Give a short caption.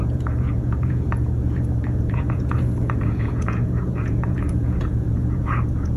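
A Goldendoodle gnawing on a rawhide-free chew stick: many short, irregular crunching and clicking bites, over a steady low hum.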